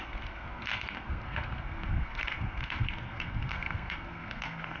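Plastic sachet of powdered coconut milk being handled, crinkling with irregular small crackles and clicks.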